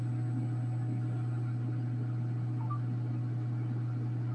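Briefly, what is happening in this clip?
Steady low hum of room background.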